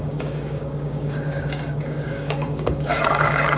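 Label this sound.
bubbling liquid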